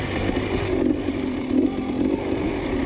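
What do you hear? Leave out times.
Off-road dirt bike engine running under the rider during a race, with its pitch shifting slightly as the throttle varies.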